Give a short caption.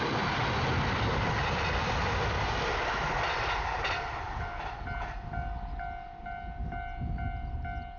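Level-crossing warning bell ringing in even, repeating dings while a JR West limited-express electric train approaches and passes at speed.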